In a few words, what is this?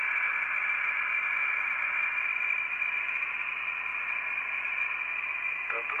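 radio static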